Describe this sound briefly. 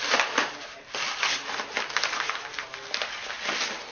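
Foil gift bag and tissue paper crinkling and rustling in irregular bursts as a dog tugs and rips at them with its mouth.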